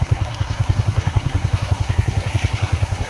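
Small single-cylinder motorcycle engine running close by, a steady rapid low putter of about ten beats a second.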